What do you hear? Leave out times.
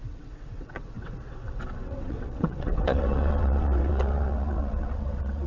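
Sound inside a car halted behind a collision, picked up by its dashcam.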